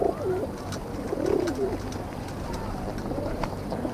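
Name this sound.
pigeon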